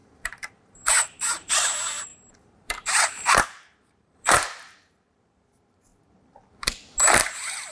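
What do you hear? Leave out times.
Hand tools and metal parts being worked on a GM 3.6L V6 as the timing chain tensioner is fitted: scattered sharp metallic clicks and clinks, with a few short ratchet-wrench rattles, separated by quiet pauses.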